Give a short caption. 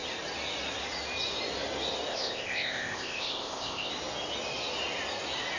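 Tropical forest ambience.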